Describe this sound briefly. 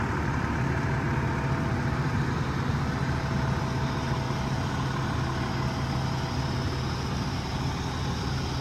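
Fire apparatus diesel engines idling steadily.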